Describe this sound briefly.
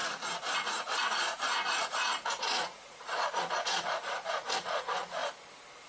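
Flat hand file scraping back and forth across a metal part clamped in a bench vise, taking off a burr left by drilling. Quick strokes come in two runs with a short break between.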